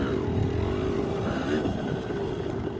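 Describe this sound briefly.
Dirt bike engines running on the move, the revs rising and falling with the throttle.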